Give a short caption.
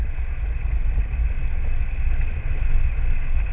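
A vehicle driving steadily along a dirt road, heard from a camera mounted outside beside the side mirror. The sound is a continuous low rumble of road and engine noise with wind buffeting the microphone.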